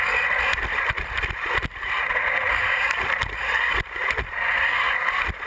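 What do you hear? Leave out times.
Onboard sound of a radio-controlled monster truck driving: its motor and gears whine, rising and falling in pitch with the throttle, over a steady rumble of wind and vibration on the body-mounted camera's microphone. Frequent short knocks and rattles come from the chassis bouncing over the surface.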